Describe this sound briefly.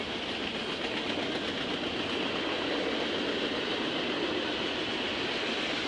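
Norfolk Southern freight train of tank cars and covered hoppers rolling past.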